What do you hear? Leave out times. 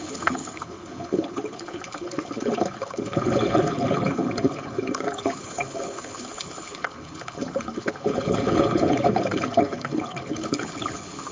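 Scuba regulator breathing underwater, heard close: a thin hissing inhale.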